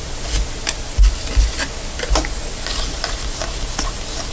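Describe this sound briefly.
Trading cards handled and shuffled between the hands: scattered light clicks and snaps.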